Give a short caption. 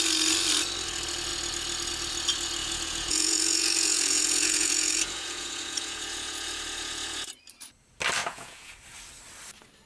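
Electric scroll saw running and cutting through wood, its noise rising and falling as the piece is fed and turned against the blade.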